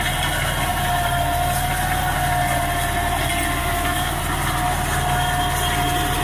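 New Holland 3630 tractor's three-cylinder diesel engine running steadily under load while pulling an 8-foot Jagatjit super seeder, with a steady whine over the engine sound.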